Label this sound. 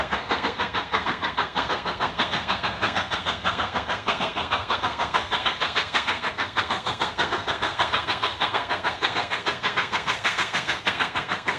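steam locomotive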